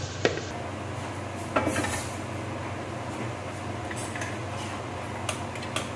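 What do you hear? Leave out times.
Kitchen clatter.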